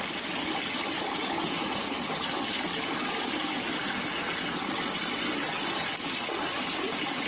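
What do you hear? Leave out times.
Steady rush of running water, even throughout.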